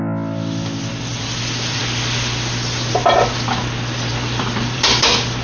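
Steady sizzling hiss with a few sharp clinks and knocks, over a low steady hum.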